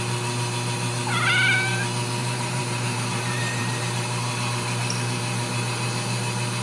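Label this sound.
kitten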